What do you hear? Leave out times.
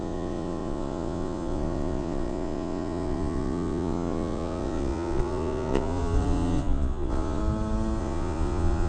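Motorcycle engine accelerating up through the gears.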